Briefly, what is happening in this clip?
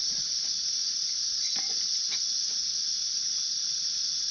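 Steady, high-pitched insect chorus droning without a break, with scattered faint knocks and rustles.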